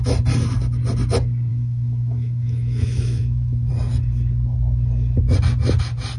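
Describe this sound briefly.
Graphite pencil scratching on paper in runs of quick short strokes with pauses between, over a steady low hum.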